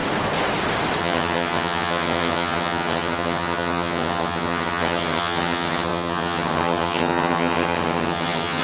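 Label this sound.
ocean surf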